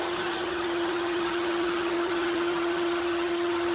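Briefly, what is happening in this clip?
Kärcher single-disc rotary floor machine running, its motor giving a steady hum with a slightly wavering pitch over a hiss of noise as the spinning brush scrubs shampoo into a carpet.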